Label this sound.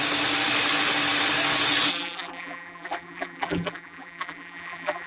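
vacuum cleaner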